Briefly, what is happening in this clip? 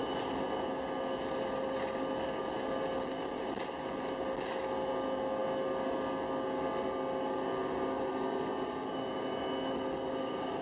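The rear-mounted GE CF34 turbofan engines of a Bombardier CRJ900 at high takeoff and climb power, heard in the cabin from a window seat beside the engine.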